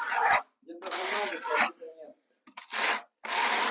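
Hand tool rubbing a sheet of flexible brick-look decorative facing to press it onto fresh adhesive on a wall: four scraping strokes, each about half a second to a second long, with short gaps.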